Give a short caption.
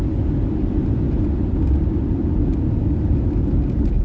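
Steady low rumble of a vehicle driving on a wet highway, engine and tyre noise heard from inside the cab.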